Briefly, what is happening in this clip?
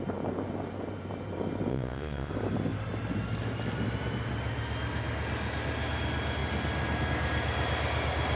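KiwiRail DFB class diesel locomotives and their train running past at close range: a low engine drone under a high whine.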